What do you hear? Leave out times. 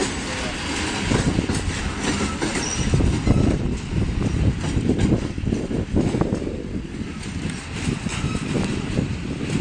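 Freight container wagons rolling past close by, their wheels clattering continuously over the rail joints.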